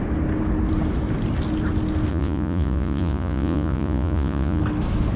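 Small fishing boat's engine running steadily with a hum, over water splashing and sloshing around the hull.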